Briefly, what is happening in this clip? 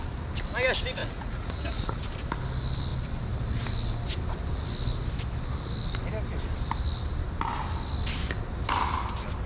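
Pickleball rally: a long series of sharp pops from paddles striking the hard plastic ball and the ball bouncing on the court, coming at uneven intervals.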